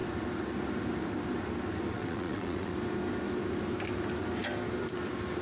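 Steady hum of running shop machinery with a constant tone, and a couple of faint clicks about four seconds in.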